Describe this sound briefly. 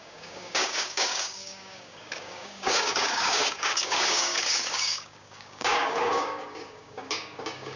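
Sledgehammer blows smashing a desktop PC's sheet-metal case on concrete: repeated heavy impacts at irregular intervals, with metal crunching and loose parts clattering and tinkling.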